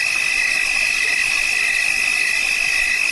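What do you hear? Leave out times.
Night chorus of insects and frogs.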